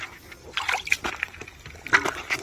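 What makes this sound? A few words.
water splashing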